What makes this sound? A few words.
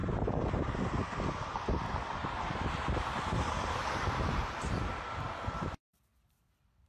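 water splash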